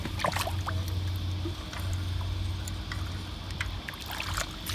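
Small metallic clicks and knocks as a boat trailer's winch hook and strap are handled in shallow water, over a low steady hum.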